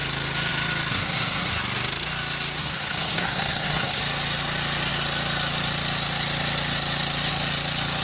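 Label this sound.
power weeder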